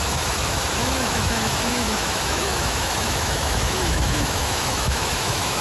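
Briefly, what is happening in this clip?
Water of the Stone Flower fountain rushing and splashing steadily as its jets fall into the basin, a loud, even roar of spray. Faint voices of people nearby can be heard in the background, along with a few brief low bumps of wind on the microphone.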